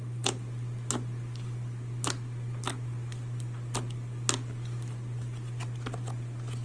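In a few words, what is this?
slime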